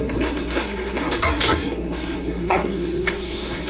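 A few short, sharp clicks and knocks of kitchen handling, about three of them plain, over a faint steady hum.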